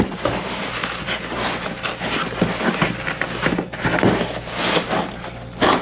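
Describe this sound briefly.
Packaging being handled on a table during an unboxing: irregular rustling and scraping with scattered light knocks and taps.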